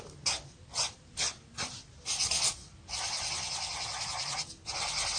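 Sharpie marker drawing on paper: the felt tip scratching across the sheet in strokes, first several quick short ones, then longer ones with brief pauses between.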